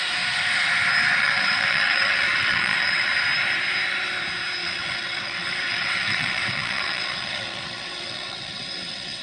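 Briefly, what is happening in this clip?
Distant diesel locomotive running, with a steady high-pitched whistle over a low rumble.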